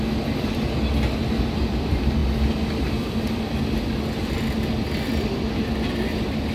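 Passenger train moving slowly out of the station: a steady rumble of coaches rolling on the track, with a constant low hum.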